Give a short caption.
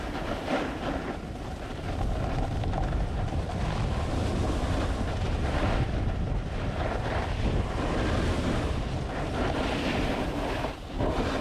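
Wind rushing over a GoPro microphone while a snowboard runs down a groomed slope. The board's edge scrapes and hisses over chopped-up snow, swelling and easing with each turn.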